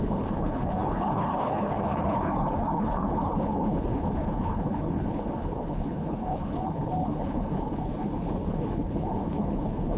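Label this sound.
vehicle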